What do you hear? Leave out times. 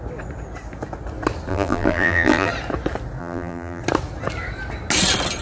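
Tennis rally: sharp racket strikes on the ball and ball bounces at irregular spacing, starting with a serve, over a steady low rumble.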